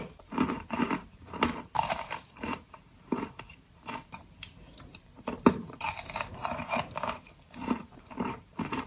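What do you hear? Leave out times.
A person biting and chewing a lump of wet green chalk paste close to the microphone.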